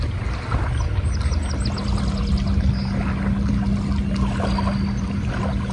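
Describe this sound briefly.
Small waves lapping on a pebble shore, with a steady low hum running through most of it.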